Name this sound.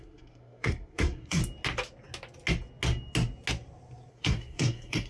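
mallet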